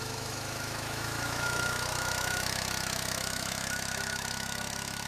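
A small engine running steadily at low speed, a little louder about one and a half seconds in.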